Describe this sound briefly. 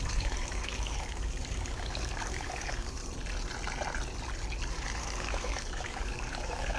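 Water from a garden hose spray nozzle pouring onto the potting soil of a tree planted in a plastic bucket, a steady trickling splash.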